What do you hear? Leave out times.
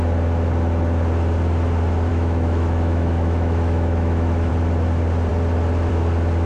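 Cessna 172's piston engine and propeller running steadily, a constant deep drone with a few steady tones above it and no change in pitch.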